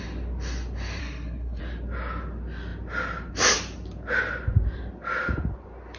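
A woman's short, audible breaths and sighs, a string of them about every half second, over a low steady hum. Two soft low thumps come about five seconds in.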